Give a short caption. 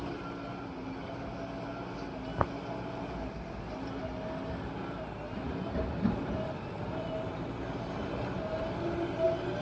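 JCB Xpert backhoe loader's diesel engine running steadily under load while the machine works soil with its front bucket.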